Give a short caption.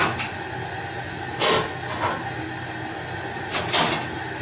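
A handful of short, sharp clicks and knocks.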